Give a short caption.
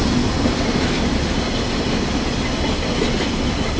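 Freight train of tank wagons passing over a level crossing.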